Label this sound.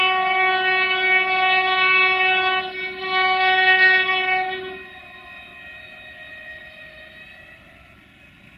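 train horn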